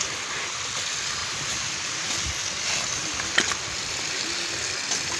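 Steady outdoor background hiss, with a few faint light clicks.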